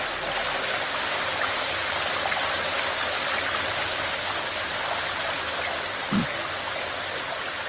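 Garden wall fountain splashing steadily: water falling from a lion-head spout and three small jets into a tiled pool.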